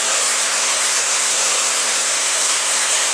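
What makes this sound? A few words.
waterfall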